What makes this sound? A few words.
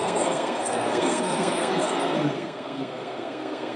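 RC truck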